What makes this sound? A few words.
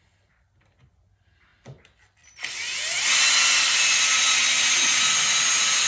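power drill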